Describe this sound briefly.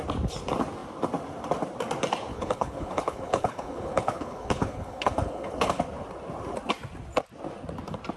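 Skateboard wheels rolling on a concrete walkway, a steady rumble broken by many sharp clacks of the board against the ground.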